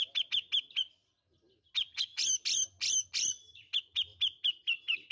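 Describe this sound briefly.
Grey-cheeked bulbul (cucak jenggot) calling in two quick runs of repeated sharp chattering notes.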